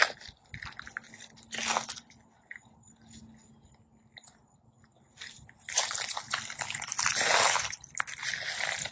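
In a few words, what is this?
footsteps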